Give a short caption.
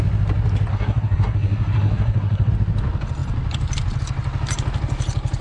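Sport motorcycle engine running at a steady pace, heard from the rider's seat.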